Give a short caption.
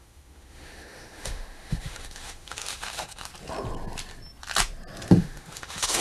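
A foil trading-card pack torn open and its plastic wrapper crinkled in gloved hands.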